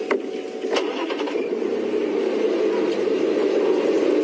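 Safari game-drive vehicle's engine starting up, then running and growing louder from about a second in as the vehicle pulls forward.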